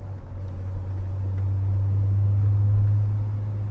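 Low, steady hum of a car's engine and road noise heard from inside the cabin, growing louder over the first three seconds.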